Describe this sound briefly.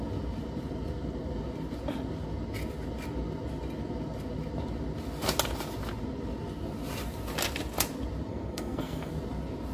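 Plastic shredded-cheese bag crinkling and light handling clicks as shredded cheese is sprinkled into hard taco shells.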